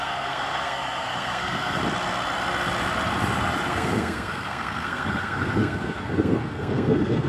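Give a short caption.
Kubota M6040SU tractor's diesel engine running steadily as it pulls a rotary tiller through the field.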